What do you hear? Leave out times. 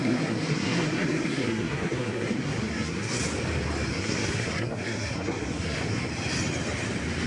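Intermodal container freight train hauled by an FS E652 electric locomotive passing at speed: a steady, loud rumble and clatter of wagon wheels on the rails, with a few brief sharp knocks along the way.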